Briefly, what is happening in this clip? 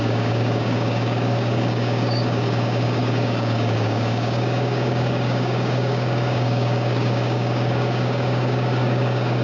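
Crawler bulldozer's engine running steadily at working speed while the blade pushes a load of clay, heard from the operator's seat.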